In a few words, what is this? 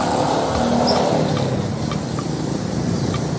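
engine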